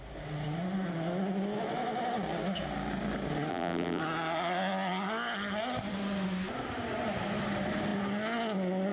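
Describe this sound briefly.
Toyota Yaris Rally1 rally car's turbocharged 1.6-litre four-cylinder engine running hard.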